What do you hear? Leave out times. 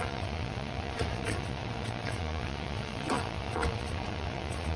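A hand squeezing and turning slices of beef in a wet marinade on a ceramic plate: scattered soft, wet clicks.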